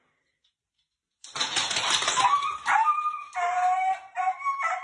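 Dog yelping and whining in a panic, a run of short, high-pitched yelps after a sudden noisy outburst.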